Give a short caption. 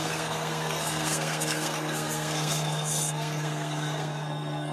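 RC scale crawler truck driving, its electric motor and drivetrain giving a steady whine, with a few short scraping noises.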